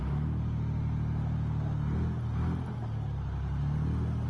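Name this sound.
diesel engine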